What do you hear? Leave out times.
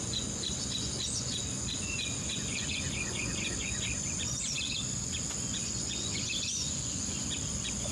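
Insects chirping outdoors: a steady high-pitched whine under a fast run of short, repeated chirps, with a few brief higher chirps scattered through.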